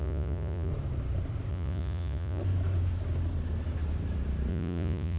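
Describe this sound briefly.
Steady low rumble of wind on the microphone from riding along a city street, with motor traffic running alongside.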